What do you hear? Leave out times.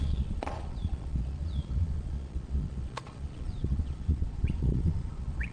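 Wind rumbling unevenly on the microphone, with small birds chirping in short falling notes.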